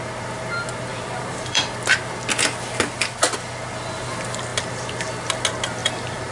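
A metal whisk and spoon clinking against a ceramic clay pot as miso and soy sauce are whisked into broth. There is a run of sharp clinks about one and a half seconds in and a few more near the end, over a steady low hum.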